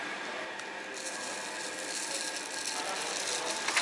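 Wooden stir stick scraping around inside a paper cup of latte, a rasping scrape from about a second in. Just before the end, a single sharp click.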